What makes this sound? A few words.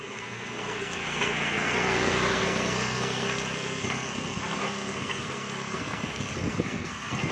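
motor scooter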